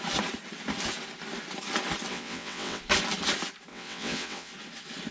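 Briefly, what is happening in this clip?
Rustling of the Osprey Exos 48 rucksack's fabric and a hydration bladder as hands work the bladder and its tube into the pack, with small irregular clicks.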